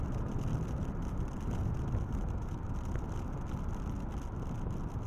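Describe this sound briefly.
Steady wind and road noise from a vehicle moving along the road.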